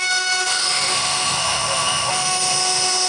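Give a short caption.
Desktop CNC router running, its spindle giving a steady high whine as the bit mills along the edge of a taped-down white sheet.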